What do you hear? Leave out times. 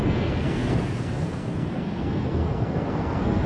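Open-sea surf washing against a rocky shore, with wind rumbling on the microphone.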